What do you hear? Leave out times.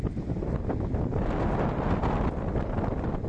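Strong sea wind buffeting the phone microphone in a heavy, uneven rumble, over surf breaking on the shore.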